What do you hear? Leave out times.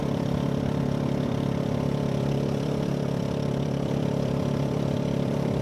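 Small pump boat's engine running steadily under way, a loud even engine note that holds unchanged throughout.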